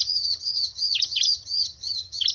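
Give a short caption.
Bar-winged prinia (ciblek) calling.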